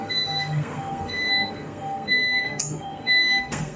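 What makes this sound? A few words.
ATM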